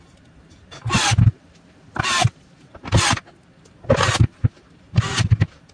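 Cordless electric screwdriver running in short bursts about once a second, driving screws into a plastic tool housing, with near silence between the runs.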